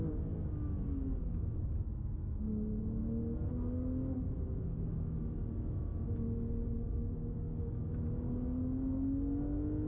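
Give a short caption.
Porsche 997 GT3 RS's naturally aspirated flat-six engine, heard from inside the cabin, pulling through the gears. Its pitch climbs under throttle and falls back several times, over a steady low road rumble.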